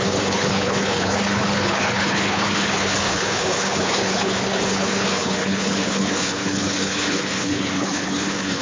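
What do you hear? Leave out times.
Gas walk-behind push mower running and cutting grass, with a steady engine note.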